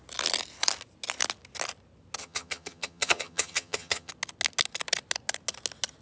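Plastic cutlery stabbing and scraping into dirt: a longer scrape at first, then quick short strikes, about five or six a second, from about two seconds in.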